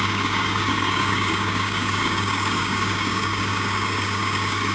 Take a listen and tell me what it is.
Sound effects > Objects / House appliances
Coffee Grinder Machine Italian Eureka
The sound of my amazing Eureka coffee grinder machine
beans, coffee, espresso, grinder, grinding